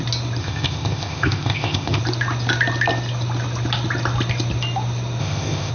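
Cooking oil pouring from a plastic bottle into a cast iron skillet, with small irregular splashes and glugs that thin out near the end. A steady low hum runs underneath.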